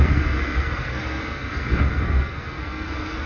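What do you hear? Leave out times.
Honda TRX500 Foreman ATV engine running under way as the quad is ridden.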